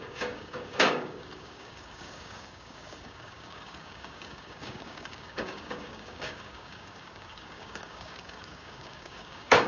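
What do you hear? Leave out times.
Steady light rain falling, with a few sharp knocks and thumps over it.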